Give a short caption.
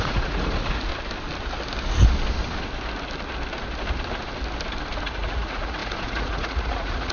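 Steady rain on a campervan's roof, heard from inside, with a few dull low thumps.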